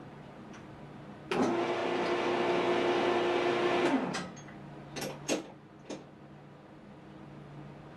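Electric drill running at a steady speed for about two and a half seconds, boring out a small brass compression fitting, then a few sharp taps.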